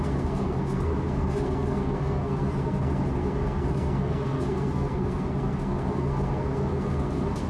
Avram Iancu Square, Cluj-Napoca, Rumänien - Cluj, orthodox cathedral, candel room
Inside the orthodox church in a narrrow cave like hallway, with candels in waterbassins. The sounds of the candles and a permanent ventilation hum.
international city scapes - topographic field recordings and social ambiences